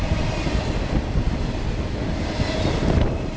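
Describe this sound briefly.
Double-stack intermodal freight train passing close at speed: a loud steady rumble of steel wheels with repeated clickety-clack over the rail joints.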